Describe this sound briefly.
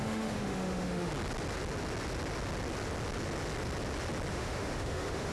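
Onboard audio from a Plasma 2 electric hotliner.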